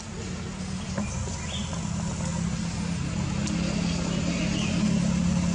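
A motor vehicle's engine running with a steady low hum that grows gradually louder.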